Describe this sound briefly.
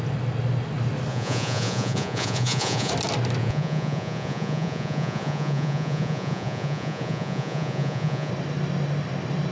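Kitchen cooking sounds: a steady low hum under a handful of clinks and clatters of pots and dishes, with liquid sloshing and being poured.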